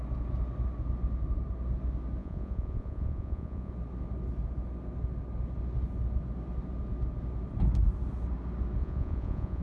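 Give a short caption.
Steady in-cabin drone of a Renault Clio IV's 1.5-litre dCi diesel engine and tyre noise while cruising on an expressway.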